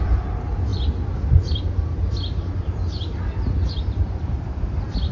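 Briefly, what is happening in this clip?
Departing twin-engine jet airliner climbing away, a steady low rumble.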